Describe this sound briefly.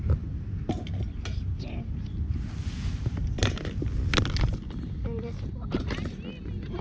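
Beach ambience.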